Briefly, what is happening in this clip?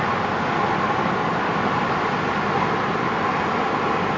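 Inland barge's engine running steadily under way: a continuous, even drone with a rushing noise over it.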